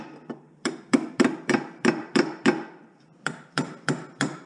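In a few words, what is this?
hammer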